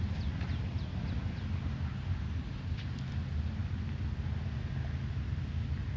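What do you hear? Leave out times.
A steady low rumble of wind buffeting the microphone.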